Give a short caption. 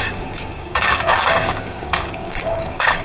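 Crisp fried chana dal batter sheets being broken apart by hand: irregular sharp cracks and short crunches, with pieces clinking onto a steel plate.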